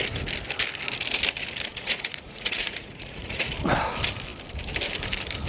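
Footsteps crunching and clattering over a beach of rounded pebbles, the stones knocking together in a dense, irregular crackle. A low rumble rises near the end.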